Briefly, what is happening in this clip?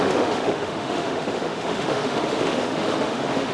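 Heavy rain pouring onto a car's roof and windows, heard from inside the cabin as a steady, dense hiss during a thunderstorm.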